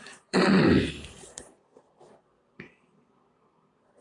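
A person clearing their throat once: a short faint lead-in, then the main burst about half a second in, fading within a second.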